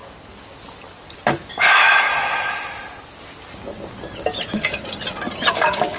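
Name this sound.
kettle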